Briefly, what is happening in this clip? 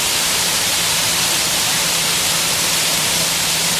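Water-curtain fountain of many thin falling streams, splashing down in a steady, even hiss. A faint steady low hum runs underneath.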